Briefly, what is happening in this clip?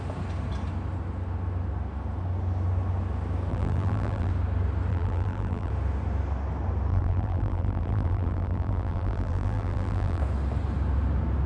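Diesel-hauled MBTA commuter train approaching, a low rumble that grows steadily louder as it nears.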